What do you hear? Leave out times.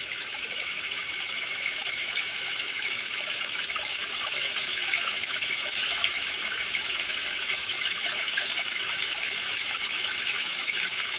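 Stream water trickling: a steady rush of running water with fine spattering.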